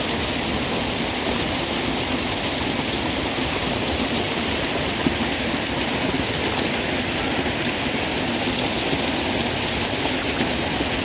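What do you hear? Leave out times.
Steady rushing of running water, an even noise without break.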